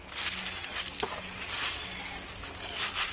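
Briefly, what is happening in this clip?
Small birds chirping a few times, with soft knocks and rustling as a wooden birdhouse is handled and fitted against a wooden fence. A faint steady hum runs underneath.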